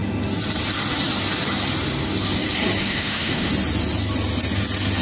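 Hot oil from a pan sizzling as it is poured over the ginger, spring onions and chili on a plate of steamed fish, the finishing step of the dish. The sizzle starts about half a second in, runs steadily and stops near the end.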